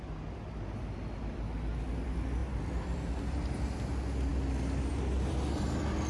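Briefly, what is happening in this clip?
Road traffic.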